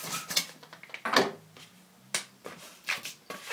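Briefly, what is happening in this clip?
A white 260 latex modelling balloon being inflated with a hand pump.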